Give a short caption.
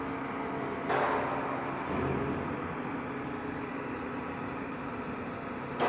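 Truck crane's diesel engine running steadily while it holds a load.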